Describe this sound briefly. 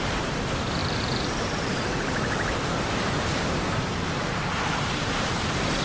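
Ocean surf washing steadily, with wind, and faint short high chirps now and then.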